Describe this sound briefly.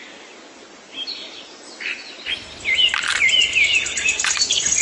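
Birds chirping throughout.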